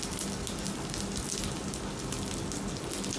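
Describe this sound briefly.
Pork sizzling on a tabletop mookata grill pan: a steady frying hiss with fat crackling in many small, irregular sharp ticks.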